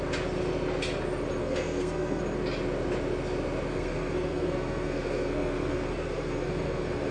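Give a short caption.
Cabin sound of an Orion VII diesel-electric hybrid transit bus: a steady drone from the drivetrain with several held low tones, and a few light clicks and rattles from the interior.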